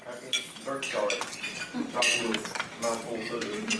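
Cutlery clinking on plates and dishes at dining tables, with a few sharp clinks about half a second and two seconds in, over the murmur of diners talking.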